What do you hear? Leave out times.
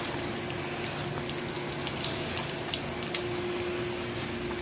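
Meltwater from thawing snow running and dripping, a steady trickling hiss dotted with small drip ticks, over a steady low hum.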